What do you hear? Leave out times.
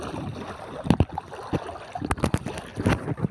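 Seawater sloshing and splashing close by.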